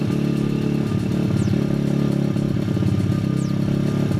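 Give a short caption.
MRF pit bike's single-cylinder four-stroke engine idling steadily on choke as it warms up from cold.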